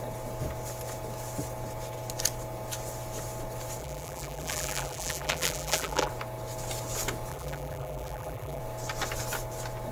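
A sheet of paper being handled and rustled in a few short crackling bouts, over a steady low electrical hum.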